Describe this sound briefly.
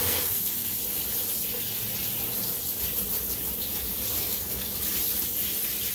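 Handheld bathtub shower sprayer running, water spraying onto a wet dog and splashing into the tub as the dog is rinsed. A few light knocks come first.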